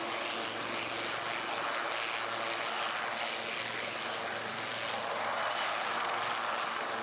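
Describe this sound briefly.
A pair of Westland Wildcat twin-turbine helicopters flying in close formation, with steady rotor and engine noise.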